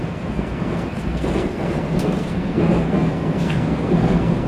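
Inside a 'Moskva' metro train car under way: the steady rumble of the running train with a constant low hum.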